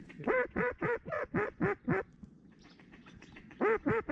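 Duck quacking in quick loud runs of about four quacks a second: about eight in the first two seconds, a pause, then another run starting near the end.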